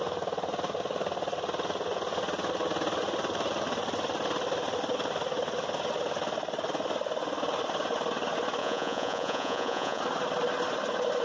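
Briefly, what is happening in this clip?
A tractor-driven chaff cutter running at full speed while dry fodder stalks are fed in and chopped, with the tractor's engine under load: a loud, steady mechanical din with a constant hum.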